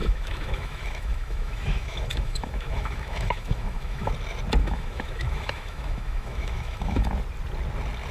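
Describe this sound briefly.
Water sounds around a kayak on a river: small irregular splashes and drips from paddling over a steady low rumble.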